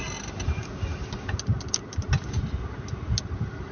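Low, steady rumble of a car's engine and tyres heard from inside the cabin while driving slowly, with a few faint clicks.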